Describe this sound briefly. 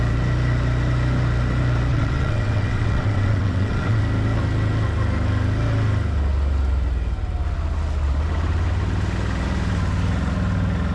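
ODES 650 ATV engine growing louder as it approaches.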